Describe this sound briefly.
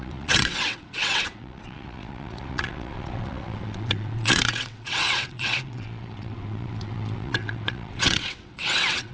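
Milwaukee Fuel cordless impact wrench hammering in repeated short bursts, one to three at a time with pauses between. It is spinning out the bolts of an automatic transmission's flywheel with a 19 mm socket.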